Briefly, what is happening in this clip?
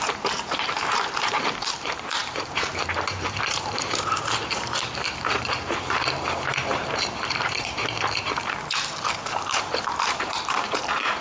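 Close-miked chewing and lip smacking of a man eating a crispy fried chicken tender, with many small wet clicks and crunches.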